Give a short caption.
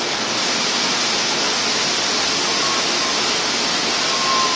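Dead silence.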